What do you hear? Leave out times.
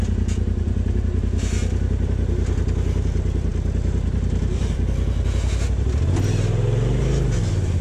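Polaris RZR Turbo S's turbocharged twin-cylinder engine, heard from the cab, revving up and down as the UTV crawls a rutted dirt trail.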